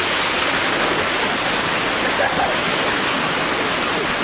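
Waterfall pouring into a pool: a loud, steady rush of water.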